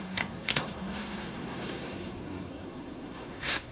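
Steady low electrical hum from a running Sunny Boy grid-tie solar inverter under load, with a couple of faint handling clicks early on and a short rustle near the end.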